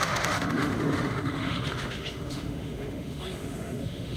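EPP foam RC Cessna's 2216 brushless motor and 9x6 propeller running at low throttle as the plane rolls across artificial turf, its hum fading after about a second. A low rumble runs underneath, with a few faint bird chirps.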